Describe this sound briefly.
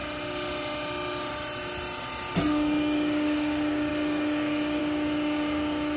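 Electric hydraulic power pack of a vertical waste-cloth baler running with a steady motor hum and whine.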